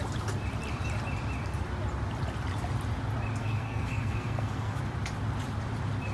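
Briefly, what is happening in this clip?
Small waves lapping and trickling at a lake's edge.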